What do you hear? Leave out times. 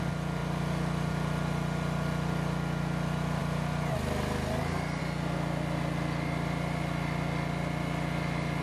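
Barreto 30SG hydraulic stump grinder running at full throttle while its cutter wheel grinds into a large stump.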